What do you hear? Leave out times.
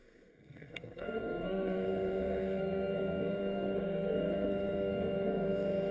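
Underwater scooter (diver propulsion vehicle) motor, heard underwater through the scooter-mounted camera's housing.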